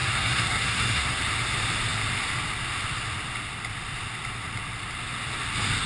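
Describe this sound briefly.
Steady rush of wind over a helmet camera's microphone while flying under an open parachute canopy.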